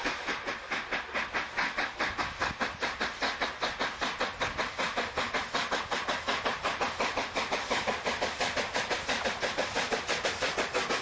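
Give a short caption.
ČSD class 464.2 4-8-4 tank steam locomotive 464.202 approaching under steam.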